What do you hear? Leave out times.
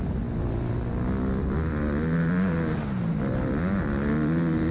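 Motocross dirt bike engine heard from on the bike, revving up and down over and over as the rider opens and closes the throttle and shifts around the track.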